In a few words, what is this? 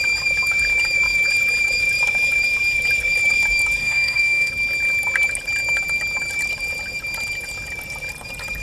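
bone flute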